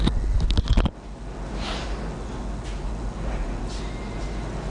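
Rustling, clicks and knocks of a clip-on lapel microphone being handled as the wearer moves, for about a second and a half. It then cuts to a steady background noise with a low hum.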